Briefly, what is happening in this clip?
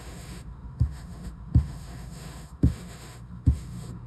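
Blending brush swirling ink onto card through a paper stencil: faint soft brushing, with scattered light taps as the brush is dabbed down.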